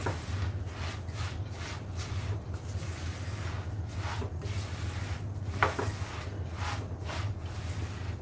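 Spatula stirring a thick mix of sesame seeds, peanuts and melted jaggery fast in a nonstick kadhai: repeated rough scraping strokes over a low steady hum, with one sharp knock a little past the middle.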